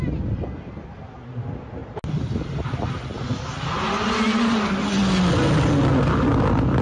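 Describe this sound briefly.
Rally car engines being driven hard past the spectator, running loudly, with the pitch rising and falling again and again through gear changes. Several cars pass one after another, with short lulls between them.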